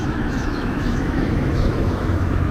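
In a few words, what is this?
birds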